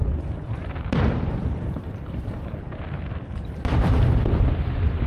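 Aerial firework shells bursting: four booms, the loudest about three and a half seconds in, each trailing off into a rolling rumble.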